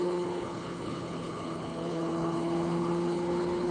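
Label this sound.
motorcycle engine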